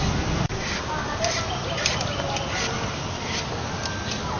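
Papaya being diced on a boti, an upright curved blade fixed in a wooden base: faint, sharp snicks as the blade cuts through firm half-ripe papaya, about ten of them starting about one and a half seconds in.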